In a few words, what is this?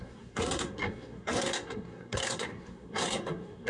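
screwdriver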